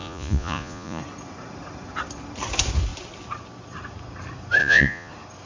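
German Shorthaired Pointer puppy whimpering and yipping in short cries while it plays, with a few knocks; a short rising high cry about four and a half seconds in is the loudest sound.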